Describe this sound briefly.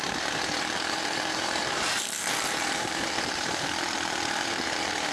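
Small motorcycle engine running under way, with wind rushing over the microphone.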